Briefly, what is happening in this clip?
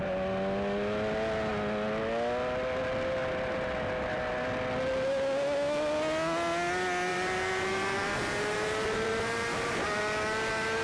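BMW S1000RR race bike's inline-four engine, heard from the onboard camera.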